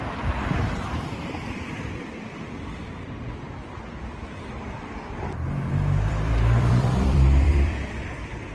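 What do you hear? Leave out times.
Road traffic on a town street.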